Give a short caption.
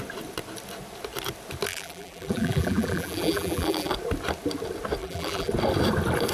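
Underwater bubbling from a scuba diver's regulator exhaust.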